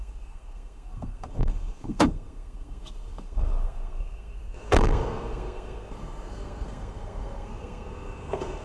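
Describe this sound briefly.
Doors of a Jaguar XE L saloon being worked: a few sharp knocks and clunks.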